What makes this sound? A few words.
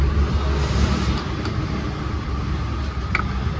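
tool clicks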